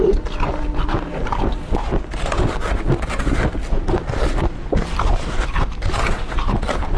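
Crunching of dry freezer frost being bitten and chewed, a dense run of sharp irregular crackles, with a metal spoon scraping and scooping frost in a plastic bowl.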